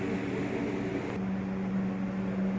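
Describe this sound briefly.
Steady hum of running fans with a low drone and an airy hiss.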